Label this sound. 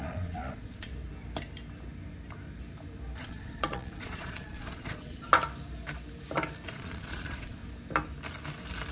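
frying food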